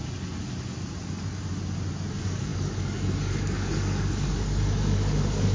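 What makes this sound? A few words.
vehicle engine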